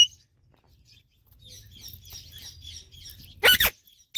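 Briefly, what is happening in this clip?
Indian ringneck parakeets calling.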